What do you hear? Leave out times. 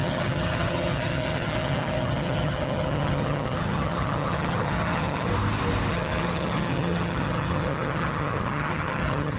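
Road traffic on a wide multi-lane city road: a steady hum of car and motorcycle engines and tyres as vehicles pass. A faint tone runs through it, slowly falling in pitch.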